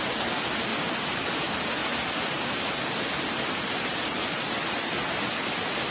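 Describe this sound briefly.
Steady rush of falling water, an even hiss without any change in level.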